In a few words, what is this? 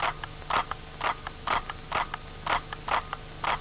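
camera shutter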